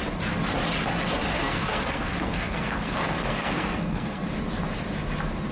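Hand-rolling pici pasta dough on a wooden pastry board dusted with semolina: the dough and palms make a soft, continuous rubbing, a little stronger in the first half.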